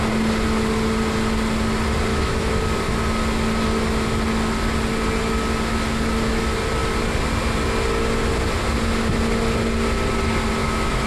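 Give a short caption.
Seibu 2000 series field-chopper electric train heard from on board: the traction motors' whine, several pitches together, glides slowly down as the train slows, over steady wheel and rail running noise. The motor pitch runs high for the speed, which the recordist puts down to freshly trued wheels.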